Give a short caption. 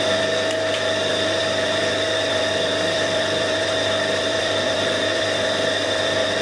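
Vacuum pump running steadily, a constant hum with a steady whine.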